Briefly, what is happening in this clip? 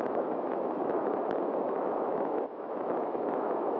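Maternal venous blood flow picked up by a BabyBeat fetal Doppler and played through its speaker.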